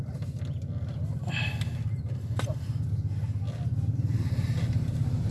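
Steady low mechanical hum in the background, with a few sharp metallic clicks as a socket wrench is worked on the alternator's mounting bolts, one clear click about two and a half seconds in.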